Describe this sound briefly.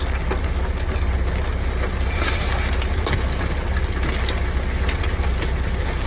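Steady low rumble and hiss inside a car cabin.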